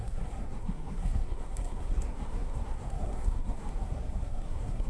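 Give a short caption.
MAN NL263 city bus heard from inside the passenger cabin, its diesel engine and drivetrain running with a heavy low rumble.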